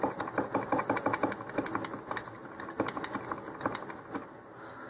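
Quick light clicks and taps of a hobby-knife handle working clay down inside a hollow plastic model-rocket nose cone, several a second, fewer and fainter over the last two seconds.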